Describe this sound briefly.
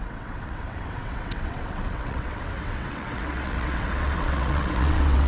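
City bus coming up the road and driving past close by.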